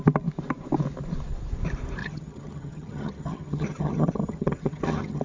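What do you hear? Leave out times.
Water splashing in irregular bursts as a largemouth bass, held by the lip in shallow water, is let go and kicks its tail.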